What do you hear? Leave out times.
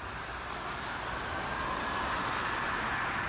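Airbus A320 jet engines at taxi power.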